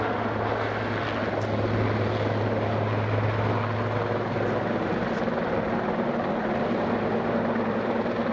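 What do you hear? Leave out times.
A helicopter's rotor and turbine engine running steadily and loudly as it flies in and settles onto a helipad, with a constant low rotor hum.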